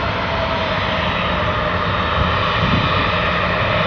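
Boeing 737-800 jet engines running steadily: a broad rush with a faint whine over a low rumble.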